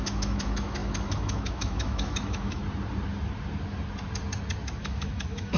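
A run of quick, light clicks, several a second, over a steady low hum, with one louder sharp sound near the end.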